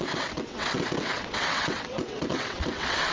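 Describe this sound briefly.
Fireworks display.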